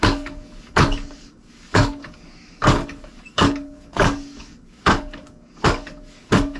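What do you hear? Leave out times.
Forearms and hands striking the padded arms and post of a four-armed Wing Chun training dummy.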